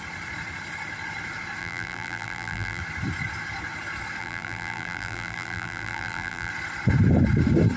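Vehicle engine idling with a steady hum. About seven seconds in, a loud low rumble lasts about a second.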